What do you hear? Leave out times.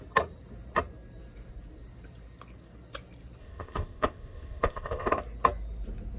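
Close-miked eating sounds: wet smacks and clicks of chewing mouth and sticky fingers on sauced rotisserie chicken, coming at irregular intervals.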